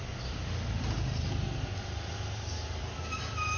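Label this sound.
motor vehicle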